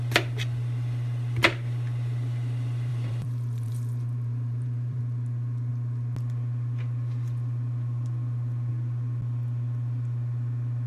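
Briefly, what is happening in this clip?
A steady low electrical hum that starts suddenly and runs on unchanged.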